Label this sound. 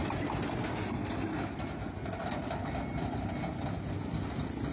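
diesel engine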